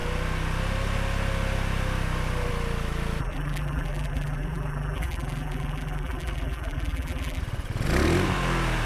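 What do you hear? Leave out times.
Baccio scooter engine idling on its centre stand with the rear wheel turning, through its unmodified stock muffler.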